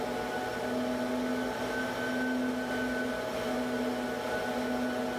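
Home-built cylinder-head flow bench running steadily, its motor giving a constant hum with a thin whine over a rush of air. It is holding about 27 inches of water of test depression, with no air yet flowing through the head's port.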